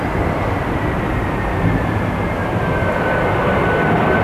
Night of blue moon. Quiet night interrupted by the passing airplanes.
Zoom H6